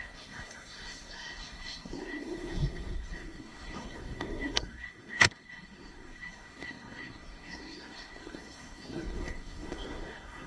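Repeated bird calls in the background, with a sharp metallic click about five and a half seconds in as a large adjustable spanner works on a brass ball valve.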